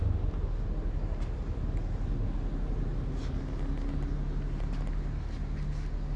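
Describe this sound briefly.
Steady low mechanical hum, like an engine or motor running at idle, over a light background haze.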